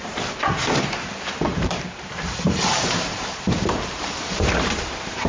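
Footsteps on the stairs of an old house as people climb, an irregular thud every half second to a second, with a brief rustle of clothing close to the microphone about two and a half seconds in.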